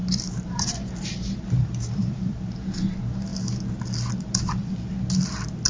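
Silicone pastry brush stroking butter over sheets of butter paper: faint, irregular soft rustles and light scratches of the bristles and paper.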